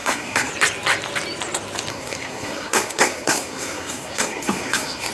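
Metal fork mixing mashed potatoes in a stainless steel bowl, with irregular clicks and clinks of the fork against the bowl. The sharpest are three in quick succession about two and a half seconds in.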